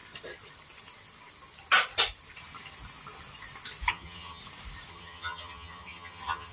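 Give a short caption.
Egg-and-potato balls deep-frying in a karahi of hot oil with a faint steady sizzle. A slotted spatula knocks and scrapes against the pan a dozen or so times as the balls are turned and lifted.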